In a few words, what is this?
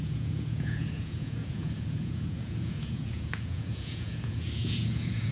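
insect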